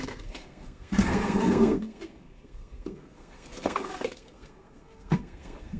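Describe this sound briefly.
Dry ground grain feed poured and scooped with a steel pail into a plastic tub, rushing and rattling in about four bursts.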